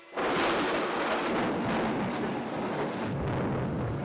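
A loud, steady, thunder-like rumbling roar that starts suddenly about a third of a second in.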